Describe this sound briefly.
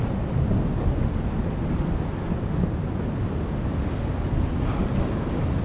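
Sea waves breaking and washing over rocks, with wind buffeting the microphone.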